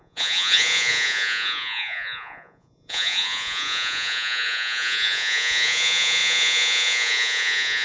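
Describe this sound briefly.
Brushless motors of a 3D-printed quadcopter, no propellers fitted, whining as they are throttled up and down through freshly calibrated speed controllers. The pitch rises and falls in three runs: a wavering one, a short one.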